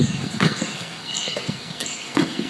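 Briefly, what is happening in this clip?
Basketball bouncing on an asphalt driveway as it is dribbled: about five single bounces at uneven intervals.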